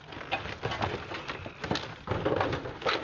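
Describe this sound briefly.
Clatter of camper demolition debris, wood cracking and splintering and sheet metal knocking, as pieces are torn off and thrown onto a pile. Many sharp knocks follow one another irregularly throughout.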